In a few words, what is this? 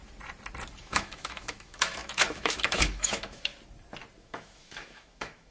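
light switch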